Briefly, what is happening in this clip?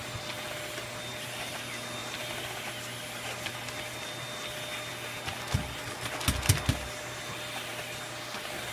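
Vacuum cleaner running steadily with an even hiss and hum.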